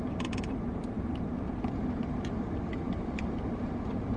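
Steady low hum inside a parked car, with faint scattered ticks of ice clinking in a plastic iced-coffee cup as it is shaken and lifted to sip; a small cluster of ticks comes about half a second in.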